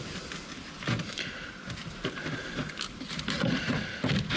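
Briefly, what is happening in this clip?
Hands working in a car engine bay: scattered clicks, light knocks and rustling as a work lamp is picked up and moved about over the engine.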